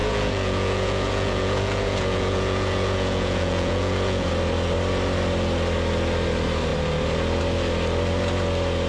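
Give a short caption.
2021 Polaris RZR Pro XP's turbocharged 925 cc twin-cylinder engine under throttle in low range on sand.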